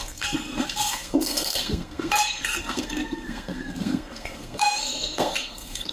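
Stainless-steel spoon and plates clinking: about half a dozen sharp metallic clinks, each with a short high ring.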